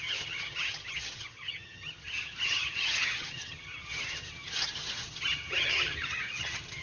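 Austral parakeets calling: a steady run of short, high chirps, with a harsher squawk a little after five seconds in.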